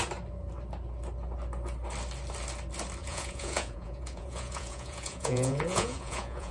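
Plastic packaging crinkling and rustling as it is handled and pulled open. Two brief wordless vocal sounds come near the end.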